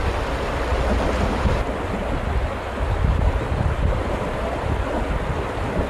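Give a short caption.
A small river in spring flood rushing and splashing over shallow dolomite-ledge rapids: a steady, unbroken roar of moving water.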